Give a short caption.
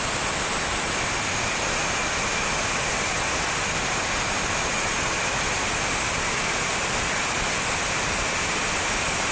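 Homemade sawmill machinery running: a loud, steady, hissing mechanical drone from its motor and saw, with no pauses.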